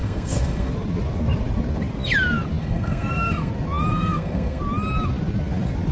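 A monkey calling: one high call that drops sharply in pitch about two seconds in, then three short rising-and-falling coos about a second apart, over a steady low rumble.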